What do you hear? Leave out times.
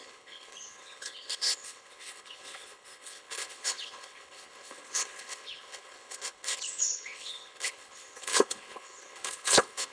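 A large cleaver-like knife chopping a carrot into rounds on a thick wooden table, each stroke a sharp knock of the blade on the wood.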